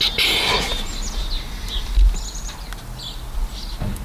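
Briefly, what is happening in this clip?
Birds chirping faintly in the background.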